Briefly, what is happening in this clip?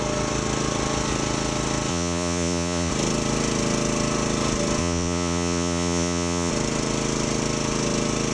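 AmeriQuip Eagle 40H towable boom lift's engine and hydraulic power unit running steadily.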